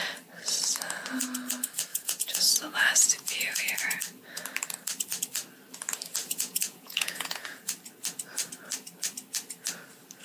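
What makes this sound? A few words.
spray bottle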